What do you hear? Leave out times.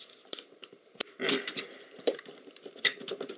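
Small clicks, knocks and scraping of plastic and aluminium lens-barrel parts of a Canon Epoca zoom lens as an outer sleeve is worked loose and slid off by hand. The handling noises come irregularly.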